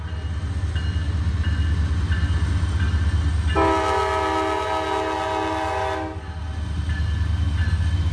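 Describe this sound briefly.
Norfolk Southern diesel freight locomotives approaching and passing, the engines' low rumble growing louder, while the air horn blows a chord in four blasts. The first two blasts are long.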